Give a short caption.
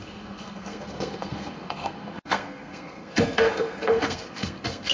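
Scattered knocks and clicks of plastic ABS drain fittings and slip nuts being handled and set down on a wooden cabinet floor.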